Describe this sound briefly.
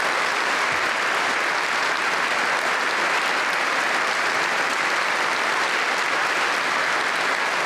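A congregation applauding: a few scattered claps.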